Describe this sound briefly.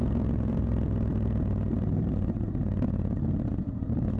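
Triumph Scrambler 1200 XC's parallel-twin engine running at low revs while the motorcycle is ridden slowly.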